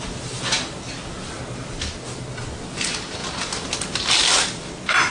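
Kitchen prep handling: a few light clicks and taps on the counter, then two short rustling swishes near the end as a work surface is readied for chopping.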